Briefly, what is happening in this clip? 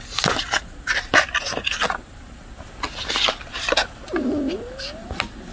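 A hand handling cosmetic samples and their packaging: a cardboard perfume box being closed, and small tubes and packets set down, giving scattered taps, clicks and brief rustling.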